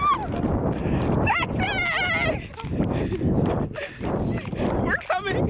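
Women's high-pitched excited squealing and laughing, in wavering bursts: one at the start, one about one and a half seconds in and a short one near the end.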